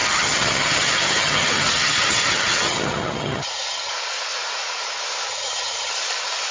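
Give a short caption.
Oxy-acetylene cutting torch hissing steadily.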